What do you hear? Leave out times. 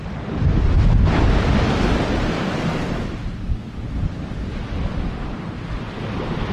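Small surf washing up on a sandy beach.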